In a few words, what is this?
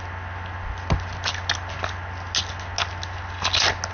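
foil wrapper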